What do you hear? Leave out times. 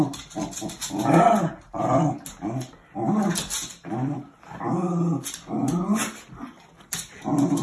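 Two small dogs playfighting, growling in short repeated bursts.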